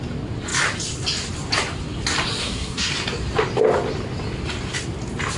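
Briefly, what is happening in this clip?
Plastic water dipper and bucket being handled: scattered splashes and light knocks.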